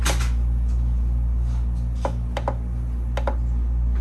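Irregular small clicks of buttons being pressed on the Weeylite Sprite LED fill light's controls, about ten in all, some in quick pairs, over a steady low hum.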